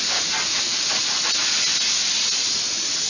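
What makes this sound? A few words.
air blow gun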